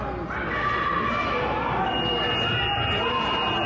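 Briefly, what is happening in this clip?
Crowd chatter in a school gymnasium: many overlapping voices, echoing in the hall, with no single speaker standing out.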